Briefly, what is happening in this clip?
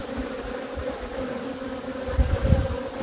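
Ligurian honey bees humming steadily over an open hive.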